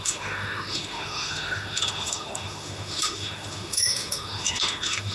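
A spoon scooping pieces from a ripe mango and tapping against a glass bowl: a handful of light, sharp clicks at irregular intervals, with a quick cluster of them a little past the middle.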